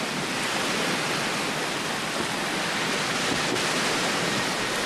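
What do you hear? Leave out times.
Sea surf washing against a rocky shore, with wind.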